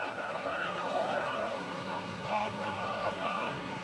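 Indistinct shouting from several football players on a practice field, in two stretches of drawn-out calls, over a steady faint hum.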